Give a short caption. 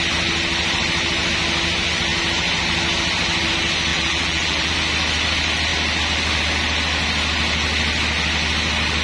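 Large band sawmill running steadily, a constant machine hum with a hiss above it and no change in load.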